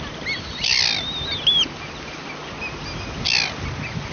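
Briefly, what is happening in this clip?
Caspian terns giving about ten short, high, down-slurred calls at irregular intervals.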